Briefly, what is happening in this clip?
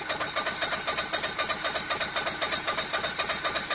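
Generac 20kW LP standby generator's engine being cranked by its starter.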